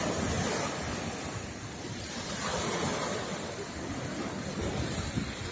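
Surf from a slightly rough sea breaking and washing on the shore, with wind buffeting the microphone.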